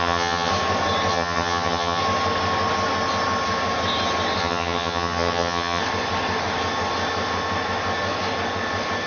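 Diesel locomotive train running steadily: a continuous engine drone and rail rumble with steady whining tones, easing slightly toward the end.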